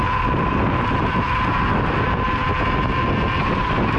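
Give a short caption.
Riding an electric scooter at speed: wind rushing over the camera's microphone and road noise, with a steady high whine running underneath.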